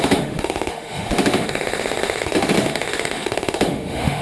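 Automatic rifle firing in full-auto bursts: two short bursts, then a long burst of about a second and a half, and a last short burst near the end.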